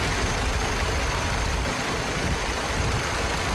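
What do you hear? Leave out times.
Open veteran car driving along at speed: a steady rush of wind and road noise with a heavy low rumble from the running car.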